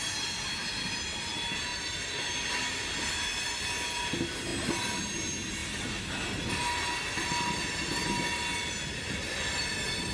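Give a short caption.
Loaded freight hopper cars rolling past, their wheels squealing on the rail with a steady clickety-clack over the joints.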